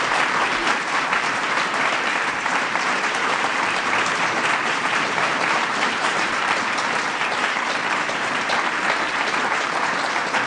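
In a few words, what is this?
audience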